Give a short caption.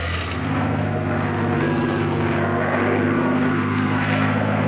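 Supermarine Spitfire's Rolls-Royce Merlin V12 engine and propeller in display flight, the engine note falling slowly in pitch as the fighter passes.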